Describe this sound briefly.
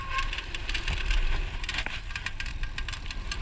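Retro Cannondale Super V SL full-suspension mountain bike ridden fast down a dirt downhill trail: rattling and knocking over the bumps, with wind rumble on the handlebar microphone.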